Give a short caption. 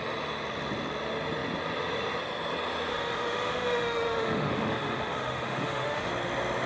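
Kubota M6040SU tractor's diesel engine working hard under load, its pitch sagging and recovering several times, as the rear rotavator churns through deep mud and water.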